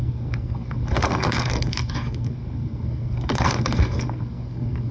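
Shrink-wrapped plastic Blu-ray case handled and turned over in the hands: two brief bursts of crinkling from the plastic wrap, the second ending in a soft knock about four seconds in.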